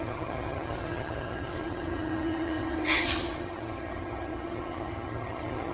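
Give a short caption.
Canadian Pacific SD70ACU diesel-electric locomotives idling while standing, their two-stroke EMD 710 diesels giving a steady low rumble with a constant hum.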